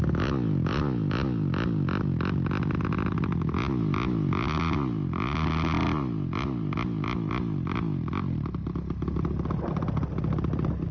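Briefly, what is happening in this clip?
Several motorcycle engines revving, their pitches rising and falling and crossing one another.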